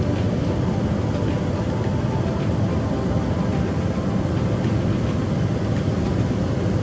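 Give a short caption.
Small propeller aircraft's engine and propeller running steadily in cruise, heard from inside the cabin as a constant low drone.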